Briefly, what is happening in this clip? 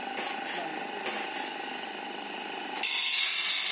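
Electric bench grinder's abrasive wheel grinding the steel teeth of a sawmill band-saw blade: a loud, steady, high hiss of metal on stone.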